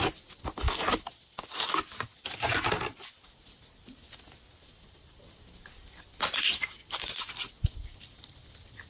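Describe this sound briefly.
Glossy slime being handled, stretched and squeezed by hand, giving bursts of sticky crackling and tearing sounds.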